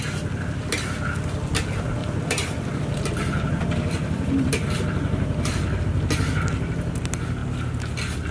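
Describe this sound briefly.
Frogs being skinned and gutted by hand.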